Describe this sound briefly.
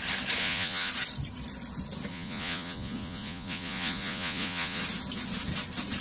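Tap water running from a kitchen faucet into a stainless-steel colander of dried pinto beans, which click and rattle against the metal as hands scrub them around to wash them.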